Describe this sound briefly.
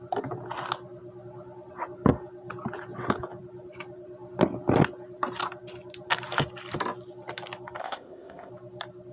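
Cups and a spoon being handled while instant coffee is made: scattered clinks and knocks.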